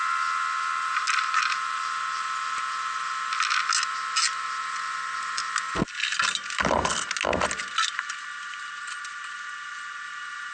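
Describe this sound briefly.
Handling noise of thin leather lacing being worked by hand: scattered light clicks and rustles.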